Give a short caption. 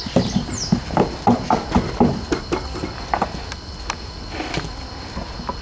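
Irregular knocks and thuds of hand brick-making work, bricks and clay handled on wooden moulds and boards, over a steady high insect buzz with occasional short high chirps.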